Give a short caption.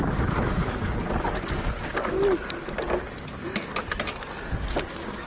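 Mountain bike riding on a dry dirt trail: wind rumbling on the microphone and tyres rolling over dirt, with frequent short clicks and rattles from the bike over rough ground.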